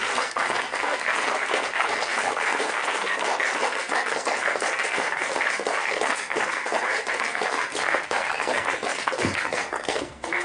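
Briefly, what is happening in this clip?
Audience applauding steadily.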